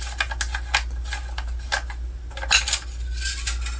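Magazine cap of a Remington 1100 shotgun being unscrewed by hand: a run of light, irregular clicks and ticks, with one sharper click a little past halfway.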